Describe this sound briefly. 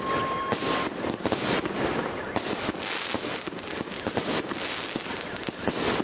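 Fireworks display: a dense, unbroken run of aerial shell bursts and crackling stars going off in quick succession.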